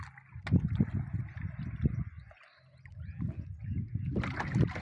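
Sea water sloshing and lapping against a small outrigger boat in irregular surges, with water trickling off a wet gill net being handled over the side. A louder splash comes near the end.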